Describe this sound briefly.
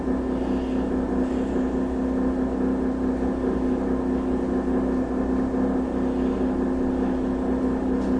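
Hamilton Beach microwave oven running with a steady electrical hum.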